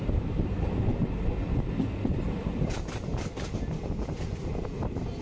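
Moving Indian Railways passenger train heard from an open coach window: a steady rumble of wheels on the track. From about halfway through, a quick, irregular run of clicks comes in as the wheels cross rail joints.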